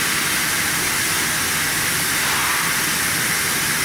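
Steady running noise of a plastic bottle blow molding production line: an even, constant hiss with a low hum beneath it, with no distinct clicks or knocks.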